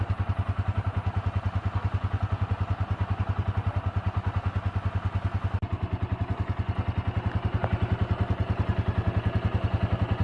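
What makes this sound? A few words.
motorcycle engine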